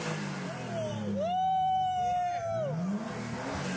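Newly swapped Nissan RB25 turbocharged straight-six in an R32 Skyline, running and being revved; the revs rise and fall back, then climb again near the end. Near the middle, a long, high held whoop from an onlooker sounds over the engine.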